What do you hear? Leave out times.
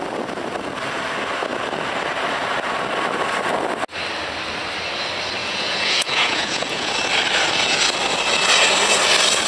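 Small business jet passing low overhead.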